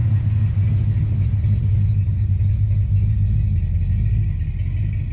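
A classic Chevrolet Chevelle muscle car's engine running with a steady, deep low sound as the car rolls slowly past close by.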